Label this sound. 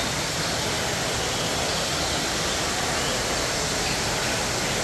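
water feature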